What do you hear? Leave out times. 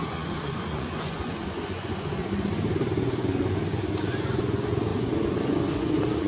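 A motor engine running, with indistinct voices in the background.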